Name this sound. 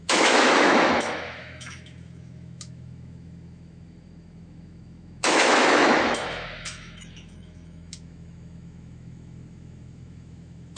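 pistol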